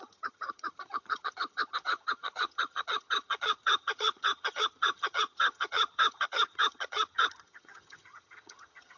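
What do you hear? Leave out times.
Chukar partridge calling: two long bouts of rapid repeated clucking notes.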